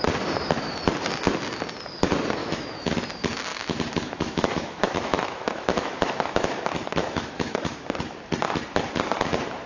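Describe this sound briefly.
Funke Cloud Connected firework battery, a large compound cake with nearly 3 kg of net explosive mass, firing a rapid, unbroken barrage of launches and bursting shells with crackling. Short high falling whistles recur through roughly the first two-thirds.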